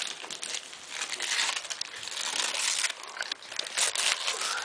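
Gift wrapping crinkling and rustling in irregular bursts as it is torn open and handled.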